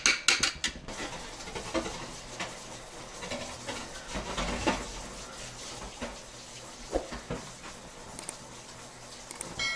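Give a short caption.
Metal knocks and clinks as a large stainless-steel stand mixer's balloon whisk is unlatched and handled over its steel bowl.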